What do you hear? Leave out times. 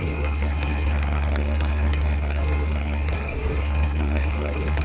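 Rotax 912 ULS flat-four engine and propeller of an Aeroprakt A22LS Foxbat ultralight droning steadily in level flight, heard from inside the cockpit, with a thin high whine over the deep drone.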